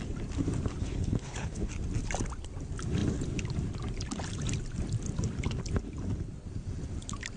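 River water sloshing and splashing around a coho salmon held in a landing net at the surface, with many small sharp splashes over a steady low rumble of wind on the body-worn camera's microphone.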